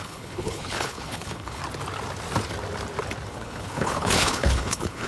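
Steady rain with scattered rustles in wet ground and vegetation, and a louder, splashy rustle about four seconds in.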